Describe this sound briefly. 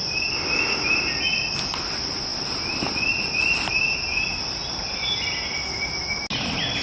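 Woodland ambience: a steady, high-pitched insect drone, with birds singing short repeated phrases on and off and a few faint clicks.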